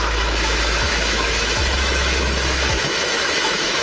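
Steady rush of a small waterfall and fast-flowing brook water. A heavy low rumble on the microphone runs underneath and drops away about three seconds in.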